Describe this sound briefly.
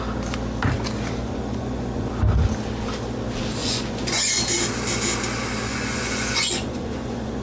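A few knocks of kitchenware being handled.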